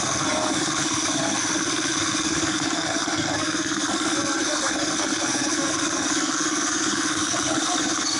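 Silage baling and wrapping machine running steadily under power while a bale is wrapped in stretch film, an even mechanical drone with a fast, regular pulse.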